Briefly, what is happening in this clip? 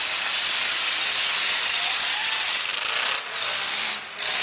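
Several four-cylinder compact car engines revving hard at full throttle, so loud that the sound is distorted.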